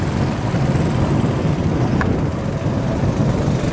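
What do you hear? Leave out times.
Motorbike engine and road noise running steadily while riding.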